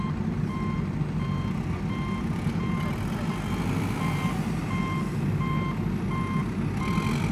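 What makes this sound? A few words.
reversing alarm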